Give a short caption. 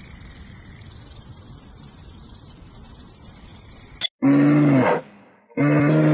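A sequence of animal calls.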